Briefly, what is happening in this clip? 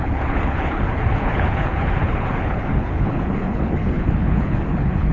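A motorcycle being ridden at steady speed: loud wind rush over the microphone and road noise, with a faint engine hum whose pitch drifts slightly now and then.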